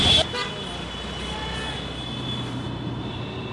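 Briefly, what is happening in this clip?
Motor scooters and motorcycles riding in a dense street procession, with horns tooting and people shouting over the traffic noise.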